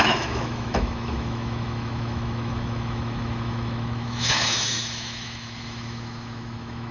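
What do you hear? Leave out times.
Mack LEU garbage truck's engine idling steadily.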